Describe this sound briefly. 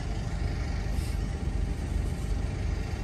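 Steady low rumble of a Holden's engine and tyres heard from inside the cabin as the car creeps forward slowly, with a few faint clicks.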